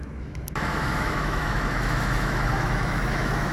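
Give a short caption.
Steady low machinery rumble of a patrol ship at the quayside.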